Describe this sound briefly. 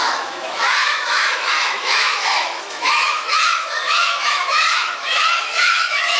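A group of young schoolchildren shouting and chanting together in unison, many voices at once, phrase after phrase.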